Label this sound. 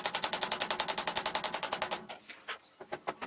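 hammer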